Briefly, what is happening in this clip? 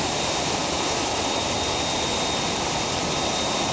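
Diving-pool air sparger running: compressed air bubbling up through the water, a steady loud rush of churning water. A faint steady high whine sits over it.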